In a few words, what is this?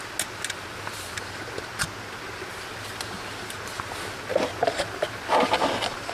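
handling noise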